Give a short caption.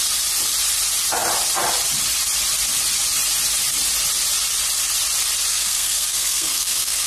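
Chicken drumsticks frying in oil in a nonstick wok, a steady sizzling hiss.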